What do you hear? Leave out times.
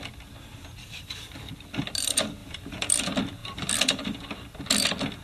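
Socket ratchet clicking in short, irregular bunches as it turns the crankshaft of a Honda GVC140 mower engine that is still very tight to turn, seized from running without oil as the owner suspects.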